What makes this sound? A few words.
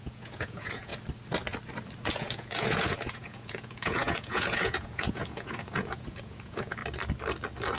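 handling noise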